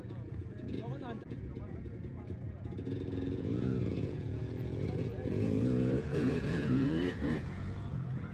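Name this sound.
dirt bike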